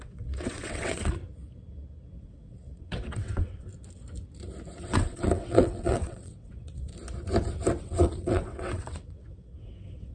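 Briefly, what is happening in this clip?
Plastic cling wrap crinkling and tearing as it is pulled off a foam tray of raw beef short ribs, in several bursts with short pauses between.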